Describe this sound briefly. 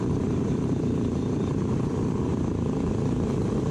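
An old motorcycle's engine running steadily under way, mixed with wind noise, heard from the bike itself.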